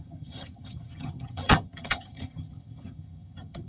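Wooden cabinet door of a hanging locker being opened: one sharp latch click or knock a little before halfway, with a few lighter clicks around it.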